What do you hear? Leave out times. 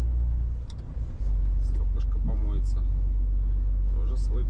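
Inside the cab of a Scania S500 truck on the move.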